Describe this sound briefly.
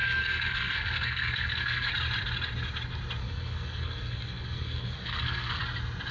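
Sound decoder of an Atlas ALCO HO scale diesel locomotive playing its diesel prime-mover sound through the model's small speaker, a steady running engine with a low hum.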